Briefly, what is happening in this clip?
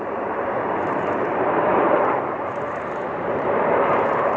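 Boeing 777F freighter's twin GE90 turbofans on final approach: a steady jet rush that grows louder as the aircraft descends close by, with a faint whine that slowly drops in pitch.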